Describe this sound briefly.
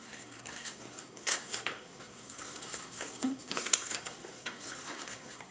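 Scissors snipping through printer paper in short, irregular cuts as a printed shape is cut out along its outline.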